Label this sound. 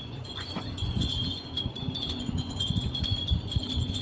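wind chime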